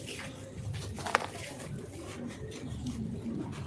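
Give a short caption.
Hands crumbling a dry sand-cement chunk over a plastic tub, with grit and powder pattering down in irregular small crunches.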